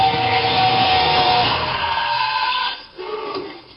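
Film soundtrack through cinema speakers: a long held high note falling slightly in pitch over a dense, full mix. The mix cuts off about three seconds in, and a brief, quieter voice follows.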